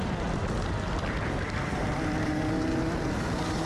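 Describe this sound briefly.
Onboard sound of a Rotax 125cc two-stroke TaG kart engine at racing speed.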